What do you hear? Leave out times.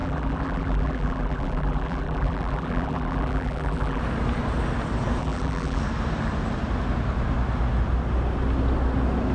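City street traffic: a steady rumble of cars and buses passing.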